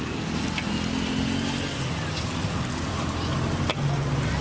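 Hot oil sizzling and bubbling steadily as coated strips deep-fry in a wok, over a low hum, with a single sharp click about three and a half seconds in.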